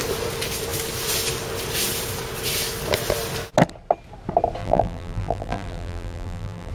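Room tone with a steady faint hum. About halfway through there is a sharp click, the background suddenly drops quieter, and a few short taps and knocks follow over the next two seconds.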